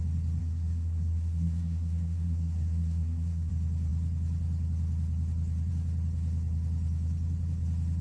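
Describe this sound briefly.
Ford V8 engine with a four-barrel carburettor and the air cleaner off, running at a steady fast idle.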